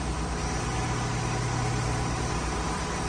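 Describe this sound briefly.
GE front-loading washing machine spinning a light load of three towels at high speed in its drain-spin cycle.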